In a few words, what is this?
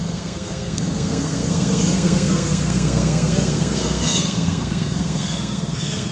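vehicle engine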